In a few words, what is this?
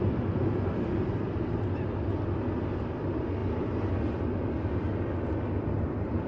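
engine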